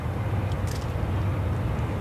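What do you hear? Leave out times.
Freight train rolling across a long bridge.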